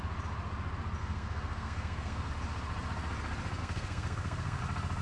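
An engine idling: a low, steady, evenly pulsing running sound.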